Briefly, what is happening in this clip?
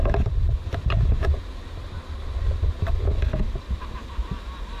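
Shallow forest stream rushing over rocks, a steady wash of water noise.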